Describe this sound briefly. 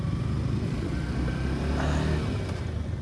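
Yamaha R15 V4's single-cylinder engine running steadily under way, heard from the rider's seat with wind noise on the microphone.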